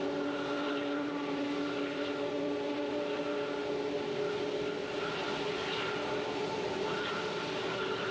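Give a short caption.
Airbus A321's turbofan engines running at low power, a steady rushing whine with several held tones.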